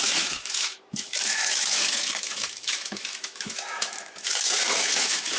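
Clear plastic bag crinkling and rustling as it is pulled out of a cardboard box and handled, in uneven spells with a short break about a second in.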